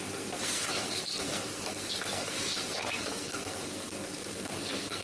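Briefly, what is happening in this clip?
Copper-wire homopolar motor spinning on a battery and magnets: the wire's ends scrape and click faintly and irregularly against the magnets, with a few louder scrapes about a third and half-way through.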